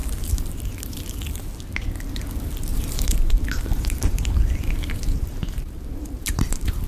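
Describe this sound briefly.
Oiled hands rubbing and squishing together close to the microphone, a steady run of soft wet crackles and clicks.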